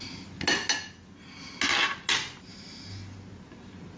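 Metal fork clinking and scraping against a ceramic bowl while scooping tuna salad: two pairs of sharp clinks, the first just under a second in and the second around two seconds in.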